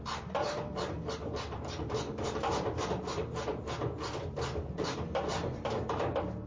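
3/8-inch socket ratchet being worked back and forth to tighten a bolt on the washer's top cover: a quick run of rasping clicking strokes, about four a second.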